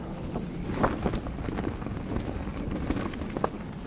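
Wind rushing over the microphone and the rumble of an electric mountain bike's knobby tyres rolling fast over a dirt forest trail, with a few sharp clicks and rattles from the bike over the rough ground.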